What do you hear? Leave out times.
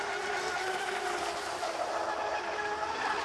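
Battery-powered radio-controlled speedboat running flat out across the water: a steady high electric-motor whine that drifts slightly in pitch as the boat turns and passes, over a hiss.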